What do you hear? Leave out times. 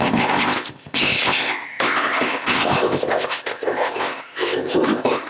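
Stainless steel pots, lids and pans clanking and clattering against each other as they are pulled out of an under-sink cabinet and set down, in repeated bursts of handling.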